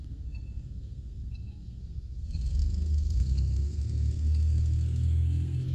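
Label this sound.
crosswalk signal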